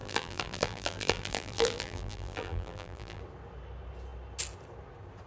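A deck of divination cards being shuffled by hand: a soft, rapid patter of card edges for about two seconds, then fainter handling with one sharper flick about four and a half seconds in.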